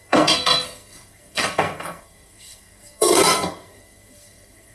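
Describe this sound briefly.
Kitchen utensils and dishes clinking and clattering in four short bursts of several clinks each.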